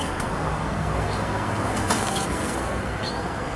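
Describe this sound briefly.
Caged canaries: several brief wing flutters and a few short, faint chirps over steady background noise.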